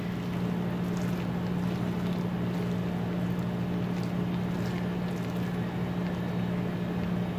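A steady low hum, with a few faint soft clicks of a wooden spatula stirring and lifting cooked spaghetti in a frying pan.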